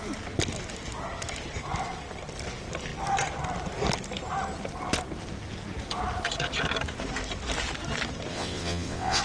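Background chatter of people's voices, broken by a few sharp clicks, the loudest about four and a half seconds in.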